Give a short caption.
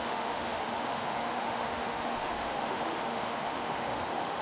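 Crickets chirring steadily, a continuous high trill over an even outdoor hiss.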